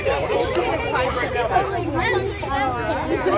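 A group of girls chattering and talking over one another, several voices at once with no single speaker standing out.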